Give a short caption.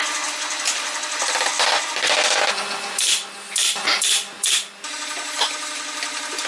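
Pneumatic brad nailer firing nails into small wooden pieces: sharp shots at irregular intervals, sometimes several in quick succession, over a faint steady hum.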